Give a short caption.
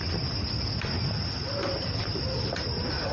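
Crickets trilling steadily as night-time ambience, with a few faint clicks scattered through it.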